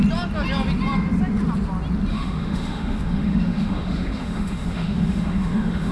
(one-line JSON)
{"date": "2009-11-21 14:27:00", "description": "Brussels, Parc Duden\nChildren playing, people wandering.", "latitude": "50.82", "longitude": "4.33", "altitude": "68", "timezone": "Europe/Brussels"}